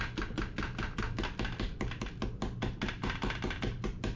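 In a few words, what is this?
knife chopping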